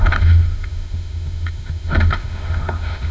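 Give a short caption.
Wind rumbling on a shotgun-mounted action camera's microphone, a steady low rumble, with a few short knocks.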